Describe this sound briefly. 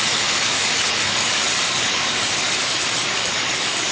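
B-2 Spirit bomber's jet engines running.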